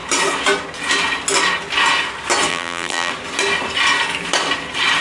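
Metal spoon stirring and scraping puffed phool makhana (lotus seeds) around a stainless steel pan, in steady scraping strokes about two a second as the seeds tumble. The seeds are being roasted in ghee over low heat until golden and crisp.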